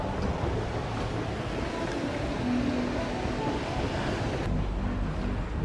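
Steady outdoor noise of ocean surf and wind on the microphone, with a deeper low rumble coming in a little before the end.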